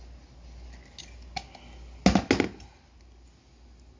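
A quick clatter of three or four hard knocks a little past halfway, after a single faint click: a hard object being handled or set down.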